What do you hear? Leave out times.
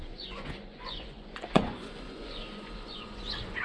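Birds chirping in short descending notes, over and over.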